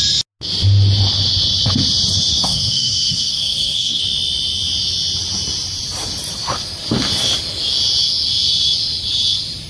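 Steady, high-pitched chorus of shrilling insects, with a brief dropout just after the start and a few faint knocks.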